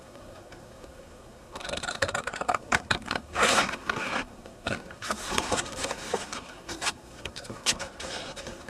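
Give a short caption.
Scissors cutting through paper in runs of short snips, with the paper rustling and scraping as it is turned between cuts.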